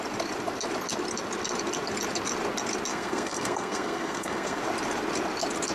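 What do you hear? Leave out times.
Model freight train running past.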